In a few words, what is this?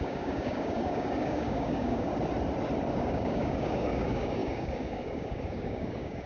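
vehicle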